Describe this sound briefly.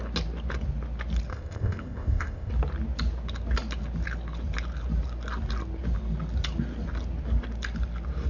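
Close-up chewing and biting of chicken wing meat, with irregular small crunches and mouth clicks. A faint steady low hum runs underneath.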